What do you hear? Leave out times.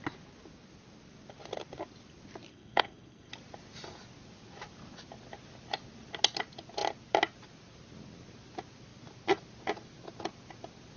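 Handling noise: irregular clicks, taps and soft rubs as a hand fumbles with the phone and the skateboard, in small clusters with short gaps between.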